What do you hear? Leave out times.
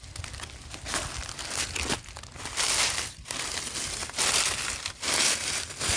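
Dry fallen leaves crackling and rustling in a string of bursts as a hand pushes them aside in the forest leaf litter.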